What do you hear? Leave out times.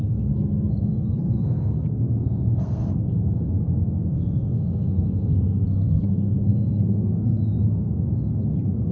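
Steady low rumbling hum outdoors, with short high bird chirps scattered over it.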